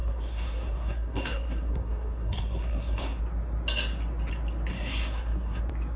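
A metal spoon clinking and scraping against ceramic bowls while someone eats soup and rice, in a handful of short, irregular bursts.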